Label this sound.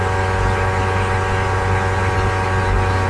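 electrical hum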